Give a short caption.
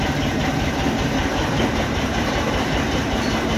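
Steady machine running noise with a fast, even rattle and a low hum.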